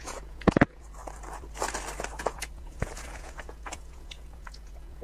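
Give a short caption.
Close-up wet chewing and lip-smacking of braised pork meat and skin, with many short clicks and smacks as the meat is bitten and pulled apart.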